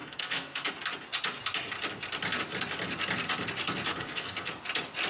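Hand ratchet wrench clicking rapidly, about six sharp clicks a second, as a mounting bolt is run in. The clicking stops just before the end.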